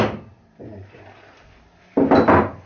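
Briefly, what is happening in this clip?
Wooden cabinet door frame knocked and shifted about on a wooden workbench.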